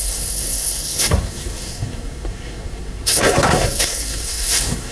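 A quarter-turn valve on the end of a frozen copper pipe is opened and shut twice. Each time a short hiss comes through and is cut off with a click: the ice plug is blocking the water.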